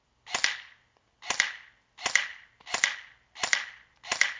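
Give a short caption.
Elite Force M4 CQB electric airsoft rifle firing single semi-automatic shots. There are about ten, each a sharp crack with a short tail.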